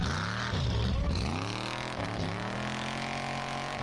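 Formula offroad buggy's engine revving hard in several quick up-and-down bursts as its wheels spin in loose gravel on a steep climb, then held at high revs for about a second and a half before starting to fall near the end.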